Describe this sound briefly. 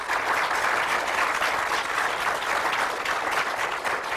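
Audience applauding.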